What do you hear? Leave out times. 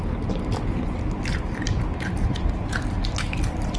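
West Highland White Terrier chewing a toothbrush-shaped dental chew: a faint, irregular string of crunches and clicks from its teeth on the chew.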